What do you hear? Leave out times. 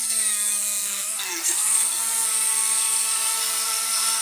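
Small angle grinder with a sanding disc running, grinding out a channel in a wooden gun stock.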